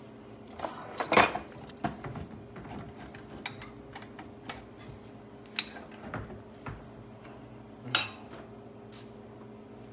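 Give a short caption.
Hand tools and the metal body of a lever arm shock absorber clinking and clanking on a workbench: scattered sharp metallic knocks.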